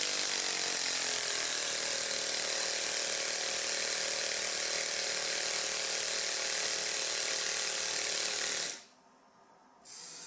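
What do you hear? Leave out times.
Lego Technic pneumatic V-twin engine running on compressed air.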